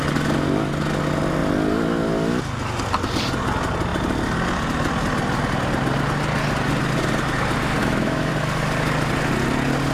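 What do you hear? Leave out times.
Husqvarna dirt bike engine running at a steady, moderate throttle, heard from the rider's seat with wind noise over the helmet microphone.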